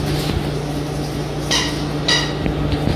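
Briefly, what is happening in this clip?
Puppies chewing and tugging at rope and rubber toys on a tile floor: soft scuffs and small clicks.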